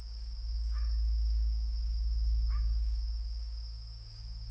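Crickets chirping steadily in a night ambience over a loud, deep, low drone that swells about a second in. Three short, faint falling calls stand out: about a second in, about three seconds in, and near the end.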